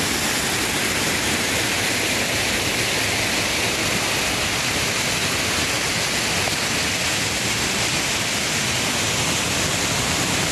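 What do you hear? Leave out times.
Steady, loud rushing water, an even hiss with no separate drops, knocks or beats.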